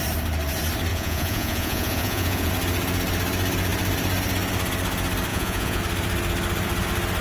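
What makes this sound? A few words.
truck engine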